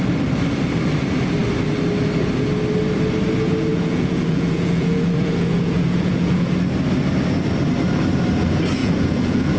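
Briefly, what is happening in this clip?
Steady low rumble inside the cabin of a Boeing 777-300ER taxiing, its GE90 engines at taxi power.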